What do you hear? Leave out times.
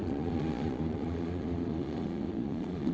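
Mazda MX-5 NBfl's 1.6 four-cylinder engine running steadily at a fairly even idle of about 1100 rpm on a freshly installed Speeduino standalone ECU, heard from inside the cabin.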